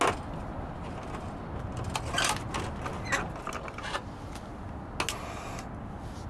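A handful of separate sharp clicks and small knocks, one very near the start, a little cluster around the middle and another a little past five seconds, with a brief hiss after the last click.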